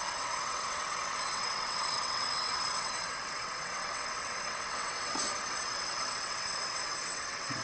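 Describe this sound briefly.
Electric hydraulic pump and drive motors of a 1/14-scale metal RC skid steer loader running with a steady whine as it drives with a loaded bucket. A couple of faint ticks come late on.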